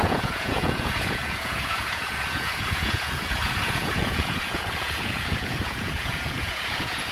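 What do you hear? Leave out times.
Small crawler bulldozer working, its diesel engine running with a steady clatter of knocks as it pushes soil.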